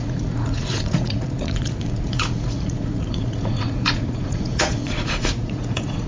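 A person eating jajangmyeon noodles with chopsticks: quiet chewing with scattered short clicks, the sharpest about four and a half seconds in, over a faint steady low hum.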